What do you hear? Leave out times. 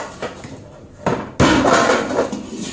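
A brass idli pot being handled and its lid lifted off.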